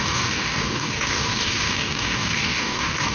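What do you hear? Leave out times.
Pork belly frying in a pan over a wood fire: a steady sizzling hiss with a few sharp clicks scattered through it.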